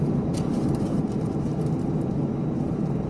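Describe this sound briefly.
Steady cabin drone inside an Airbus A319 on the ground: a constant low hum tone over an even rumble, holding level throughout.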